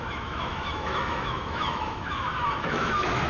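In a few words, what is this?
bird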